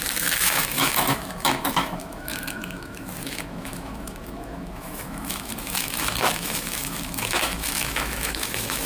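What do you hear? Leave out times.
Clear plastic bubble wrap crinkling and rustling as hands handle and unwrap it, in irregular crackly bursts.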